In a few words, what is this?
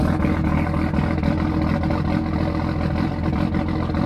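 truck engine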